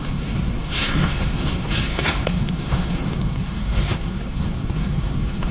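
Paper cross-stitch chart pages rustling as they are lifted and turned, in two brief bursts, with a few light taps and clicks from handling on the table. A steady low hum runs underneath.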